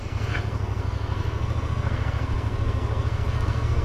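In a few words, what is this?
motorcycle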